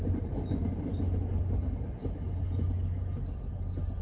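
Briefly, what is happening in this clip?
MBTA diesel-hauled commuter train arriving.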